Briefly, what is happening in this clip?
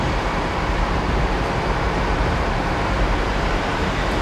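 Class 150 Sprinter two-car diesel multiple unit rolling slowly, its underfloor Cummins diesel engines running with a steady low rumble.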